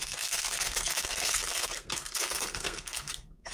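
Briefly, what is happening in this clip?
Crinkly plastic wrapper of a baseball card pack being torn open and handled as the stack of cards is pulled out.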